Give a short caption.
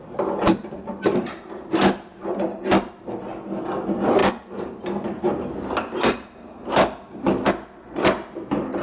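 Slide hammer pulling out the crumpled front panel of a VW Fusca (Beetle).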